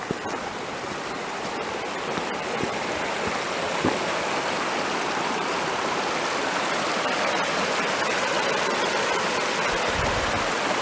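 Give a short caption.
Shallow creek running over rocks.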